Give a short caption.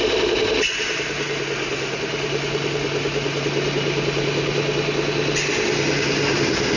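Sanding-belt flat polishing machine running: a steady mechanical hum with a thin high whine over it. The sound shifts abruptly in pitch and level several times.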